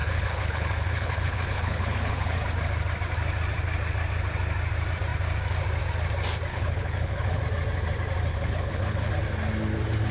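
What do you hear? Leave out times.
Honda CB750's air-cooled inline-four engine idling steadily, with an even low exhaust note.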